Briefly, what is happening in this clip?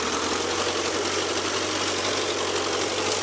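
Valmet 86 iD tractor's diesel engine running steadily at low throttle under load while its front blade pushes brush.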